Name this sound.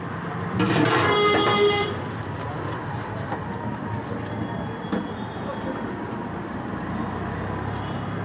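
vehicle horn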